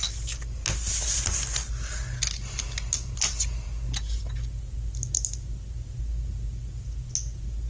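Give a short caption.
Plastic LEGO bricks clicking as they are handled and pressed together.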